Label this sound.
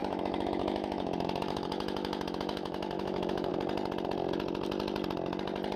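chainsaw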